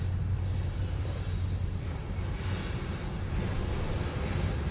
Le Chaudron, Colombelles, France - Le Chaudron
Reverb of "Le Chaudron", an old cooling tower, last trace of the SMN.
The Société Métallurgique de Normandie (Metallurgic Company of Normandy), or SMN was a steel mill in Caen (Colombelles), Normandy. It opened in 1912 and closed in 1993
Zoom H4 in the center of the tower, people inside scraping the ground, some wind, birds and bulldozer outside.